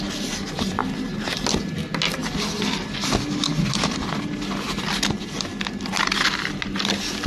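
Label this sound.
packaging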